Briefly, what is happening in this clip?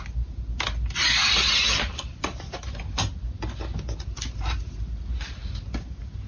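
Hands working paper strips for paper beads: scattered light clicks and taps.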